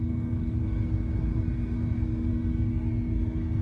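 Jet airliner engines heard from inside the cabin while climbing out just after takeoff: a loud, steady rumble with a constant two-note hum over it.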